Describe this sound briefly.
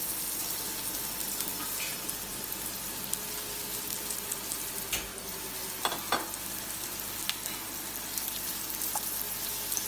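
Brinjal (eggplant) and onions frying in a nonstick pan: a steady sizzle, with a spatula stirring and now and then knocking against the pan.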